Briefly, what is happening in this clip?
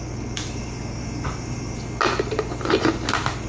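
A few light kitchen taps and knocks.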